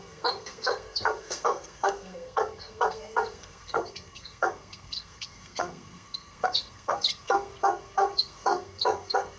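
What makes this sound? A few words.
hen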